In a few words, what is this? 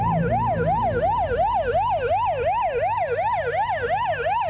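siren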